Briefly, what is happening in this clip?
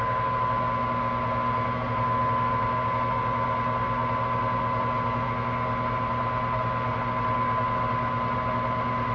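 Vertical milling machine running with a steady whine as its gear cutter takes the first cut into an aluminium gear blank.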